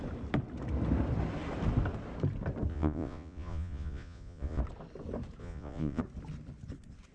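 Scattered knocks and clicks of gear being handled on a fishing kayak tied at a floating dock, over a low rumble that fades after the first few seconds. The sharpest knocks come about three and six seconds in.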